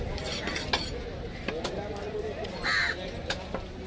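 Knife blade tapping and clicking against a large cobia on a wooden chopping block, with several sharp knocks spread through, and a short call about three seconds in.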